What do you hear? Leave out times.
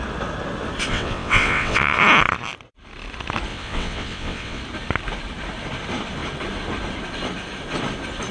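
Nilgiri Mountain Railway train running, a steady rumble of the coaches on the rack line.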